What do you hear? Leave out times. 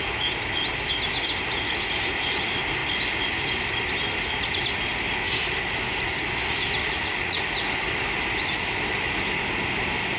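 Steady outdoor wildlife chorus at a watering hole: a continuous high hum of calling creatures.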